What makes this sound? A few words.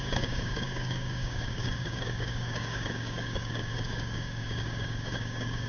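motorcycle engine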